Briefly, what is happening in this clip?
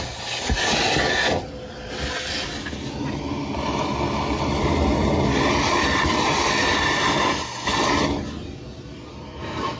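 Water from a hose spraying and splashing into the open cylinder bores of a seized Ford 289 V8, rinsing out the acid and baking-soda residue. The rushing spray swells and eases several times as the stream is moved around.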